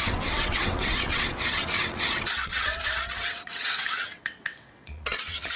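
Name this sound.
knife sharpening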